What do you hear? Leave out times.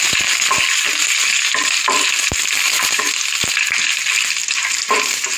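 Mustard seeds, curry leaves and dried red chillies frying in hot coconut oil in a pan, stirred with a spatula.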